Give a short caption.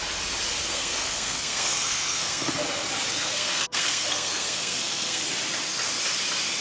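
Steady, loud hissing noise of metalworking, from arc welding and grinding on steel frames.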